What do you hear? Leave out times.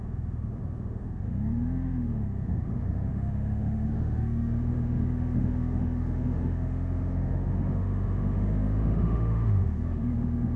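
Motorcycle engine running under way on a wet road.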